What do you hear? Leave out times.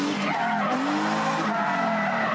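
A 1997 BMW E36 M3's straight-six engine revving hard through a drift run.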